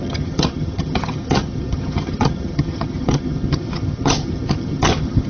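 Glossy refractor baseball cards being flipped through by hand one at a time: faint, irregular light clicks and snaps as the card edges slide off one another, the clearest about once a second.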